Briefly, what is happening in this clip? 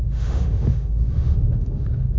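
Small dog panting quickly with its tongue out, soft regular breaths over the low steady hum of a car.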